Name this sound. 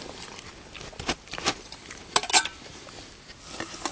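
spoon and bowl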